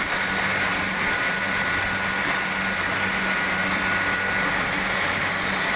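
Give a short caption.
Rice combine harvester running steadily while cutting.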